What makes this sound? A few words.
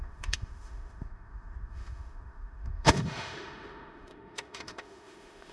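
rifle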